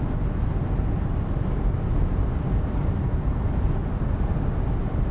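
Steady road and engine noise inside a car cabin at highway speed: a loud, even low drone with no changes.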